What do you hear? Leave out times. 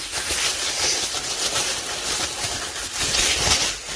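Plastic bubble wrap crinkling and rustling as it is unwrapped by hand.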